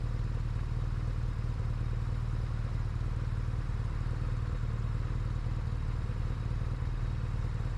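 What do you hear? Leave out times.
BMW R nineT Pure's 1170 cc air/oil-cooled boxer twin running steadily at constant revs, heard from a helmet-mounted camera. The engine note holds the same pitch throughout, with no revving or gear changes.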